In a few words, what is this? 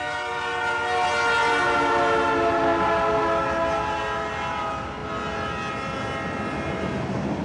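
train horn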